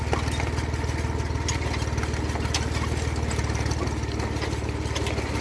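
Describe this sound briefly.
Engine of the vehicle towing a sand-loaded trailer, running steadily under load.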